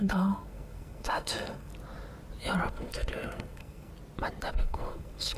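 A woman whispering close to the microphone, with a few sharp clicks between the phrases, the loudest about four and a half seconds in.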